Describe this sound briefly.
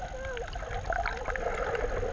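Underwater sound through a GoPro's waterproof housing: a low, steady wash of moving water with scattered sharp clicks and faint, muffled, wavering voices.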